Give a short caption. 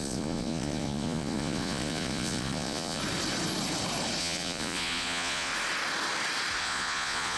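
Volonaut Airbike's compact jet turbines running in flight.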